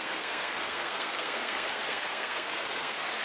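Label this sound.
rain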